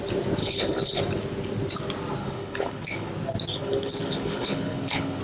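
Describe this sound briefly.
Close-miked chewing of soft, creamy macaroni and cheese: quiet wet mouth smacks and clicks coming at irregular intervals.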